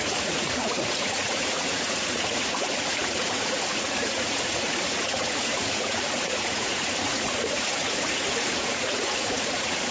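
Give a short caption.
Mountain valley stream flowing steadily, an even rushing of water.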